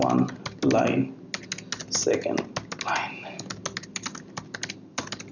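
Typing on a computer keyboard: a quick run of sharp keystroke clicks with brief pauses between words.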